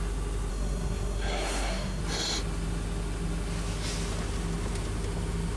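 Honda Civic engine idling quietly shortly after a cold start, a low steady hum heard from inside the cabin. Two short breaths come around one and a half seconds in, and a sharp click comes near the end.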